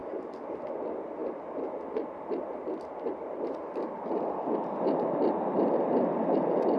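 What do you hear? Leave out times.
Handheld home fetal Doppler playing an 11-week fetus's heartbeat through its speaker: a fast, even pulsing at about 160 beats a minute.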